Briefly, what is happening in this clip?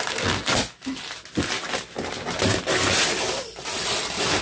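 Wrapping paper being ripped off a cardboard gift box.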